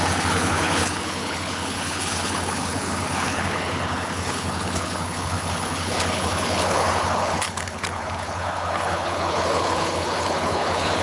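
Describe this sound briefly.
BNSF freight train passing, recorded trackside: the steady drone of diesel-electric locomotive engines over the rumble of the train.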